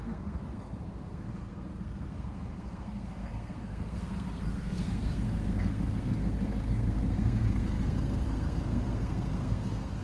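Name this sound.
car engine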